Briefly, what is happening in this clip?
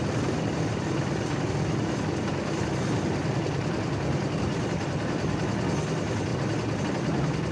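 Concrete mixer's engine running steadily at a constant speed.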